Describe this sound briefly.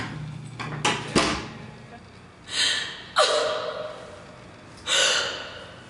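A door being handled.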